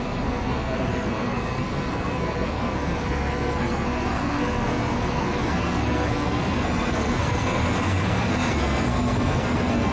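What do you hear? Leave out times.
Bus and car traffic under a concrete deck: a double-decker city bus's engine running as it pulls through and away.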